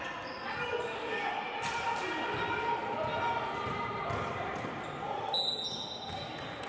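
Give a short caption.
Basketball bouncing on a gym floor during play.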